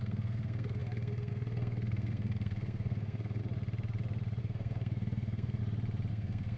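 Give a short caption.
Motorcycle engine running at a steady cruise while riding, heard close up from a camera mounted on the bike, a steady, even drone with no revving.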